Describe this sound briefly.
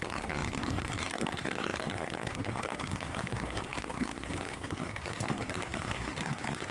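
Steady rain falling: an even hiss with scattered sharp ticks of drops landing.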